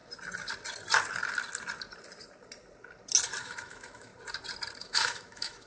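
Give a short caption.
Ice cubes clinking and knocking against each other and a plastic tub of ice water as hands shift the ice and push a cooler block in.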